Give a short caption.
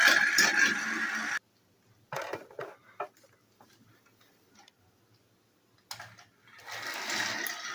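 Battery-powered TrackMaster toy train engines running on plastic track: small electric motors whirring with gear rattle.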